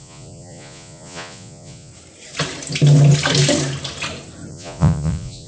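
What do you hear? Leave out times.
Kitchen work sounds: a click.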